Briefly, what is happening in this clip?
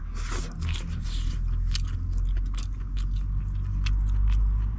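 Close-up mouth sounds of a man chewing a mouthful of rice and pork, with repeated wet smacking clicks.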